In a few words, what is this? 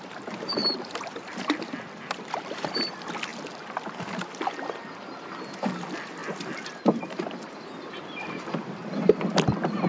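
rowboat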